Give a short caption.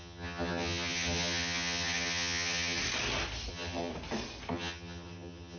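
Vinyl-louvred vertical blind on a Vogue head rail being worked by its wand: two long swishes of the louvres sliding and brushing together.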